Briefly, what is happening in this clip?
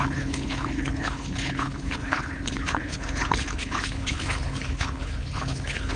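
Footsteps crunching on a gravel path strewn with dry leaves, with dogs moving about close by, over a steady low hum.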